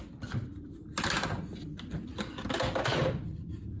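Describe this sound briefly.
Bar clamps ratcheted tight with a rapid run of clicks.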